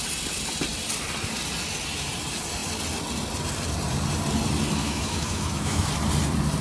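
Garden hose spray gun spraying water onto an alloy wheel: a steady hiss.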